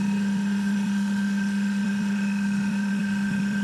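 A steady mechanical hum with one constant low tone and fainter higher tones over a light hiss, unchanging throughout.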